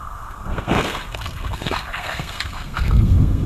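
Water splashing in a few short bursts as a hooked northern pike thrashes at the surface. Wind rumbles on the microphone near the end.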